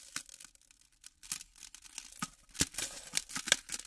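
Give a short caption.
Ice cracking: an irregular run of sharp cracks and crackling snaps, coming in clusters with a few short quieter pauses.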